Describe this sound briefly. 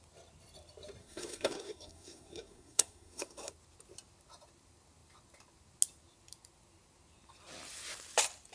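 Metal camping gear being handled: scattered light metallic clicks and taps.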